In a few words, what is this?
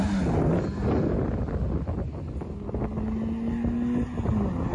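race car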